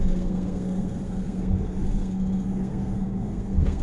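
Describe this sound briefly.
Inside an Anadolu Isuzu Citibus city bus on the move: the engine runs steadily, its note shifting as the bus drives on, under road rumble and cabin rattles.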